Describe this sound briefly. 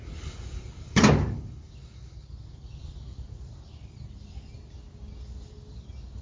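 Car body and door handling on a 1957 Chevrolet Bel Air.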